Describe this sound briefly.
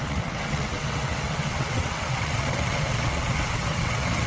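Garden tractor's small engine running steadily under load while driving a front-mounted snowblower that throws snow.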